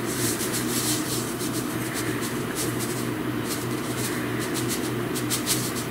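Dry breadcrumbs poured slowly from a canister into a Pyrex glass measuring cup: a soft, grainy patter of many small ticks, over a steady low hum.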